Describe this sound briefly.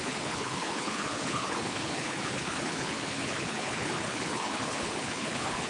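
Water pouring in a continuous curtain from the rim of a mushroom-shaped splash-pool fountain and splashing into the shallow water below: a steady rushing splash.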